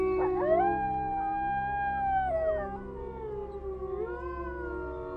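A pack of grey wolves howling together: several long howls overlap, each rising, holding and then falling away. The loudest howls die down about three seconds in, and a fresh round of howls rises soon after.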